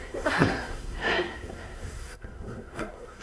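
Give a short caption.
Handling and shuffling noises of moving about.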